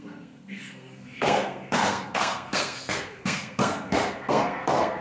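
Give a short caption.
Percussive massage.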